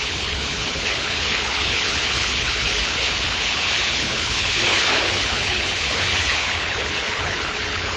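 Steady hiss of car-wash equipment, swelling briefly about five seconds in.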